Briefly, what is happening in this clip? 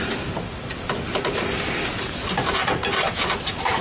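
Gloved hands handling small parts inside a computer case: scattered light clicks, taps and rustles.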